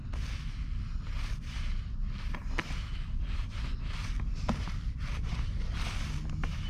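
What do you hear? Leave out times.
Paint roller rolling concrete sealer over a rough exposed-aggregate stepping stone studded with glass beads: repeated short scraping swishes, over a steady low rumble.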